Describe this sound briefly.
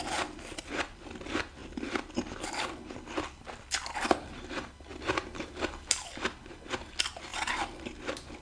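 Close-up crunching and chewing of a mouthful of powdery refrozen humidifier frost from a deep freezer: a steady run of small crackles with louder crunches here and there.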